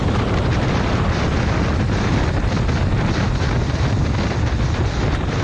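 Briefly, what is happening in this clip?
Racing kart's engine running at speed under load, heard from an onboard camera, with heavy wind noise buffeting the microphone.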